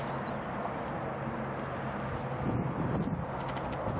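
Short, high bird chirps, about five spread across a few seconds, over a steady low hum.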